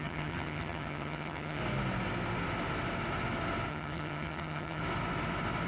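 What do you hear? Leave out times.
Diesel engines of a Kobelco SK200-10 excavator and its self-loader truck running steadily, with a thin whine over the engine noise.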